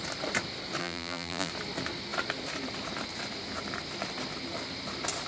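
Yearling Quarter Horse's hooves and a person's footsteps walking on gravel: scattered light, irregular steps, with a couple of sharper clicks near the end.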